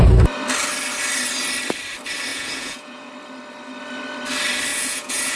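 Bandsaw cutting a round piece out of thin aluminium sheet: a steady high rasp that stops for about a second and a half in the middle, then starts again.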